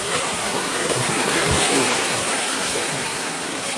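Wind over open sea and the wash of waves, with wind buffeting the microphone.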